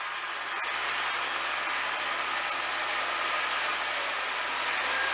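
Diesel engine of a New Holland TVT 145 tractor running steadily while pulling a five-furrow plough. The engine note changes and grows a little louder about a second in.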